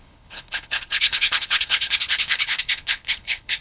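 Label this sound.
paintbrush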